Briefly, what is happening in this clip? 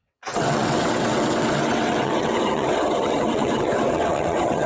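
Freshly rebuilt 1960s Canadien Power Machinery 270 two-stroke chainsaw engine running steadily, with no chain cutting.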